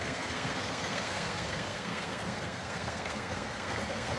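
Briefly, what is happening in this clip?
OO-gauge model trains running round a layout: a steady rumble of wheels on the track, with a faint motor hum.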